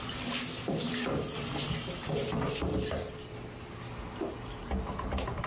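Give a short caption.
A cutting board being scrubbed in the sink.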